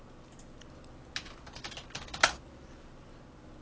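A few light clicks from a computer being worked by hand, bunched between about one and a half and two and a half seconds in, the last one the sharpest.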